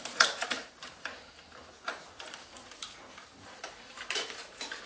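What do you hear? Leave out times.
Scattered, irregular light clicks and taps of a puppy's claws and paws on a hard plastic step platform.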